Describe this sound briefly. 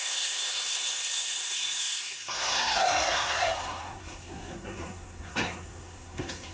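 Small vertical bandsaw cutting through a 3/4-inch square mild steel bar with a steady whine.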